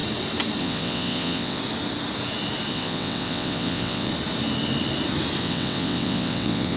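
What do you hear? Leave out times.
Crickets and other insects chirping in a steady chorus.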